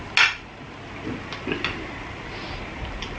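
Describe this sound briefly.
Knives and forks clinking and scraping on ceramic dinner plates as pork chops are cut and eaten.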